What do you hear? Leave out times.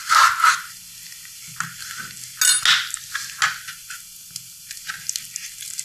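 Chef's knife sawing through a whole orange on a bamboo cutting board, slicing it into rounds: crisp crackling of peel and juicy flesh through each stroke, ending in a sharp knock of the blade on the board, about five slices in all.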